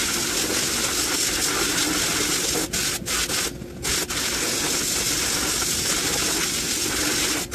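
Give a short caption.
Sandblasting cabinet's blast gun hissing steadily as abrasive media strikes the steel cutting reel of a 1950 Toro Sportlawn reel mower, stripping rust and paint.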